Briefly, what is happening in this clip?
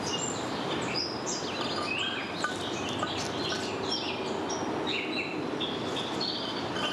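Birds chirping and whistling in many short, varied notes over a steady rushing background noise.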